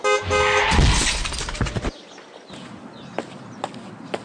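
Car horn sounding, a short honk and then a longer one, cut off by a loud crash of a car hitting a person, with glass breaking and debris clattering for about a second. Then three sharp footsteps about half a second apart.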